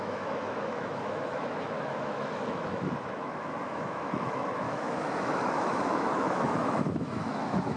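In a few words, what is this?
tram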